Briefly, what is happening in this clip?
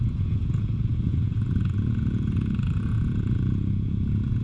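Bosuer 250cc single-cylinder four-stroke dirt bike engine running while being ridden, its pitch rising and falling with the throttle.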